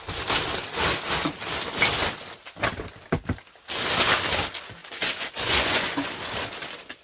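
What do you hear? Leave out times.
Thin plastic carrier bags rustling and crinkling in irregular bursts as groceries are unpacked, with tins and glass jars set down on a counter in occasional soft thunks.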